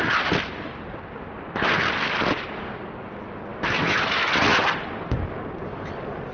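Shotgun shots: four blasts, about two seconds apart, each carrying on for most of a second over a steady noisy background.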